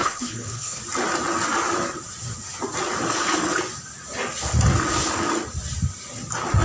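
Hand milking a cow: streams of milk squirting into a metal pail already holding milk, in a regular hissing rhythm of about one burst a second. A couple of low thuds come about four and a half and six and a half seconds in.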